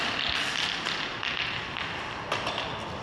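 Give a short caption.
Footsteps on a gritty concrete floor, short taps and scuffs at a walking pace, echoing in a large empty hall.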